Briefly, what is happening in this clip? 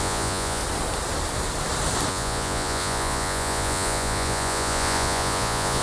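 Ocean surf breaking and washing over the rocks below: a steady, unbroken rush of water.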